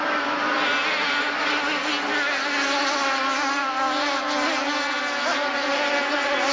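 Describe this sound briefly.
Racing powerboat engines running flat out, several at once, their high-revving whine wavering in pitch and rising and falling as boats pass.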